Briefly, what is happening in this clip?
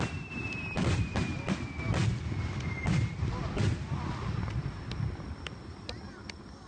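Aerial firework shells recorded close up, bursting in quick succession: a dense run of sharp bangs over a continuous low rumble.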